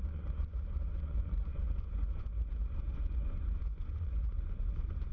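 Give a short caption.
A motor vehicle's engine running steadily while under way.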